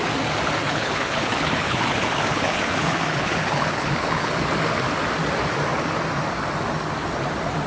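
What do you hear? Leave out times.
Shallow forest stream running over rocks.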